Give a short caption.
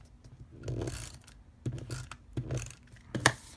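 Adhesive tape runner drawn across cardstock in short rasping strokes, with sheets of card being handled and pressed down. The strokes come in two runs, with a quieter stretch of a few clicks between them.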